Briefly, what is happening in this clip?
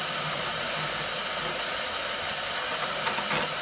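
New Matter MOD-t 3D printer running as it starts printing: its motors drive the print bed back and forth under the hot end in a steady, low mechanical hum, with a few light clicks.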